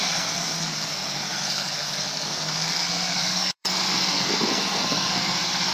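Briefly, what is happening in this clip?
Heavy-haul truck's diesel engine running, its pitch stepping up and down several times, with a few knocks and clanks.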